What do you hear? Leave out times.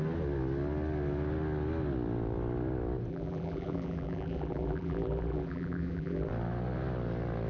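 Pit bike engine revving up and down over and over under throttle.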